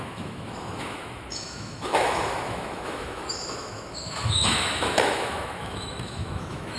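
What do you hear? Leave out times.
Squash ball being struck and hitting the walls of an enclosed court, each impact echoing in the hall, with short squeaks of court shoes on the wooden floor between the hits.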